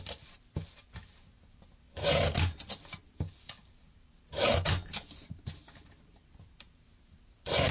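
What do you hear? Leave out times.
A sliding-blade paper trimmer cutting thin strips off cardstock and patterned-paper card panels.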